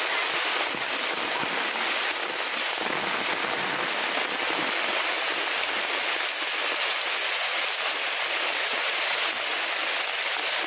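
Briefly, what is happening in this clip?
Heavy rain falling steadily, a dense, even patter.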